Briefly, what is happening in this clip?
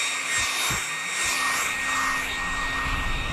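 Hair dryer running steadily in a binaural 3D-audio recording: a constant high-pitched motor whine over the rush of blown air.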